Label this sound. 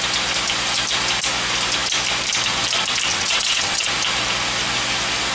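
handling noise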